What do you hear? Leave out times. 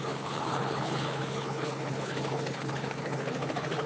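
Small two-bladed helicopter flying low overhead, its rotor and engine making a loud, steady drone.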